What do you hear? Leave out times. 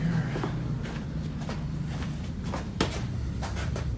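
Scattered metallic clicks and knocks of hydraulic fittings and tools being handled while the hoses are connected to a hydraulic axle-bending rig, over a steady low shop hum.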